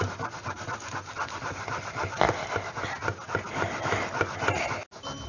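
Raw button mushrooms being grated by hand on a metal box grater: fast, repeated rasping strokes that break off abruptly about five seconds in.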